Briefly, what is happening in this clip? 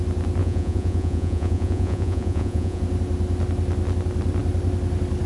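ATV engine idling steadily: an even low hum with a steady higher tone above it.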